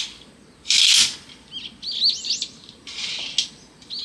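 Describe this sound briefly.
Small birds chirping.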